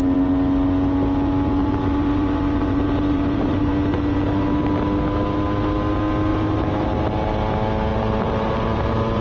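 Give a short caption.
Honda NSR 125's single-cylinder two-stroke engine running at road speed.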